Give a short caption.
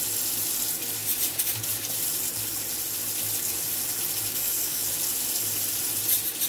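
Tap water running steadily into a stainless steel sink as dishes are washed by hand.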